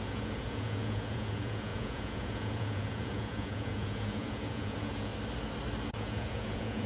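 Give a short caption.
Honda Vario 150 scooter's engine idling with a steady drone, with a few light clicks from its meter and switch buttons being pressed.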